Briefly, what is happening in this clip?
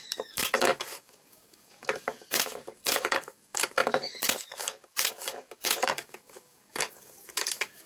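Irregular sharp knocks and clicks of wooden boards being picked up, set down and butted together on a wooden worktable.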